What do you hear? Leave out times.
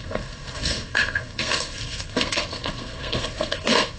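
Plastic motor-oil bottle being opened by hand.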